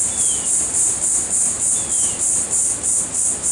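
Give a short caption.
Insects singing: a loud, high-pitched buzz pulsing in a steady, rapid rhythm throughout.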